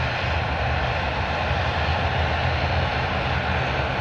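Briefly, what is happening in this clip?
Airliner engines running steadily, a constant drone with an even low hum and no rise or fall in pitch or level.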